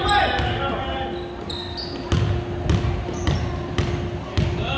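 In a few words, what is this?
basketball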